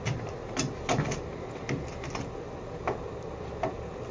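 Scattered quiet clicks and knocks of a plastic faceplate with metal bus bars being pressed and seated onto the end of a Honda Civic Hybrid battery's cell stack.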